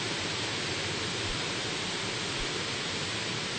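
Loud, steady hiss of static, even and unchanging, with no other sound standing out.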